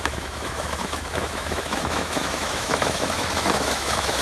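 Plastic sled being towed over packed snow and ice, its bottom scraping continuously with small crackles, over a low rumble.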